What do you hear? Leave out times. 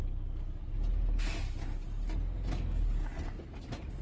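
Heavy truck's diesel engine pulling away in gear, a deep rumble heard from inside the cab.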